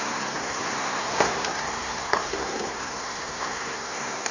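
Minced pork and vegetables sizzling in a cast-iron Dutch oven as a wooden spoon stirs them, with a few short knocks of the spoon against the pot.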